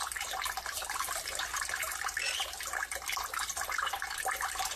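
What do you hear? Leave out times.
A kitchen tap running a thin stream into a stainless steel bowl of water in a steel sink, splashing steadily.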